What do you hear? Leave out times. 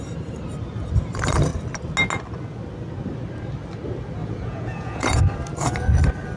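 Broken shards of fired clay pottery clinking and knocking against one another in a terracotta bowl as a hand picks through them.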